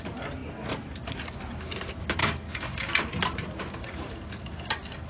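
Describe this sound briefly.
Irregular clicks and knocks of cables and plastic power connectors being handled and pushed into place inside an open desktop computer's metal case, over a low steady hum.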